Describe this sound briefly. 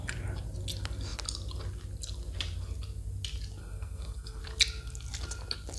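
Close-miked chewing of roti soaked in fish curry: soft, wet mouth clicks and smacks.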